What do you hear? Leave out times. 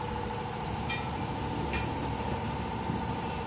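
Steady hum of a running motor or engine, holding one pitch throughout.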